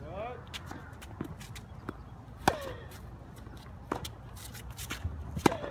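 Tennis rally on a hard court: racket strikes and ball bounces. The nearer player's strokes are the loudest, about three seconds apart, each followed by a short vocal exhale. A coach calls "good" near the end.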